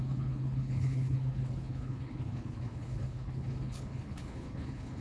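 Vehicle engine idling: a steady low hum with a constant pitch, fading somewhat after about three seconds.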